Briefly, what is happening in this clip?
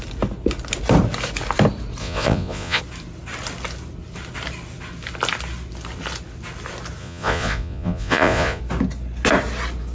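Work sounds at a fish-shaped bread (bungeoppang) stall: scattered sharp clicks and knocks of tools against the baking molds.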